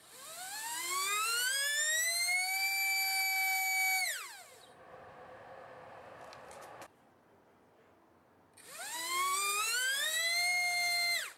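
T-Motor F20 1406-4100KV brushless motor on 4S spinning a 3-inch tri-blade propeller on a thrust stand, run up twice: each time the whine rises in pitch as the throttle ramps up, holds at full throttle for about two seconds, then falls away quickly as it is cut. A few faint clicks come between the two runs.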